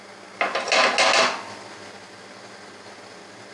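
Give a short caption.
A frying pan clattering against the metal pan supports of a gas hob as it is moved and tilted to swirl pancake batter around it. There are three bursts of sharp metallic knocks.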